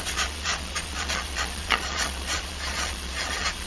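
Black marker pen writing a word on paper: a quick run of short scratchy strokes, over a steady low hum.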